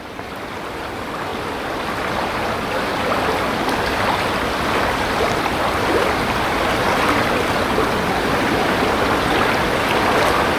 A binaural project.
Headphones recommended for best listening experience.
A personally "defined" 400 Meter space of the Ilm river revealing its diverse tones, forms and gestures. The night peripheral ambience is relatively calm so there is less masking of the space.
Recording technology: Soundman OKM, Zoom F4.